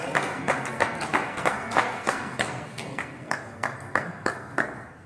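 Hands clapping in a steady rhythm, about three claps a second, fading a little and stopping about four and a half seconds in.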